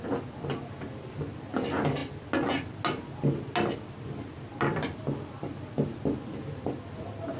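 A metal spoon stirring and scraping ground coriander around a pan as it dry-roasts, making irregular clicks and short scrapes of metal on the pan.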